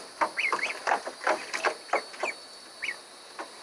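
Ducklings peeping: a scatter of short chirps mixed with small clicks, busiest in the first two and a half seconds, then only one or two more.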